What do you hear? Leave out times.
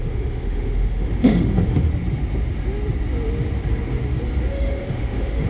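Road vehicle driving along a road: a steady low rumble of engine and tyre noise.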